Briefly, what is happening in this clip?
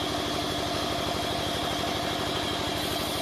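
Vertical band sawmill running and sawing a timber beam, a loud, steady mechanical drone with a fast, even pulse.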